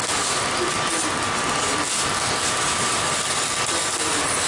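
Hobby knife blade cutting freehand into a thin balsa wood strip: faint scratchy crackling with a few small clicks.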